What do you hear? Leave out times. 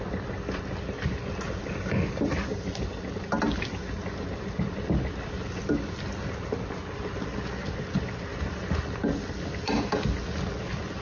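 Chorizo and Napa cabbage simmering faintly and steadily in a stainless steel sauté pan, with a wooden spatula knocking and scraping against the pan at irregular intervals.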